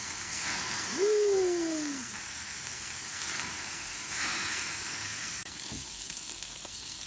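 Beef burger patties sizzling on a Coleman InstaStart portable grill as they are flipped with a silicone spatula, a steady frying hiss. A short rising-then-falling hum rises over it about one and a half seconds in, and the sizzle drops and carries on after an abrupt cut about five and a half seconds in.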